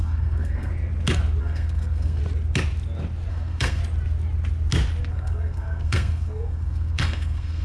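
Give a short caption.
Machete chopping into a hanging tree branch.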